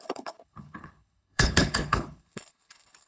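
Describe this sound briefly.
Metal potato masher pressing boiled potatoes in a granite-coated pan.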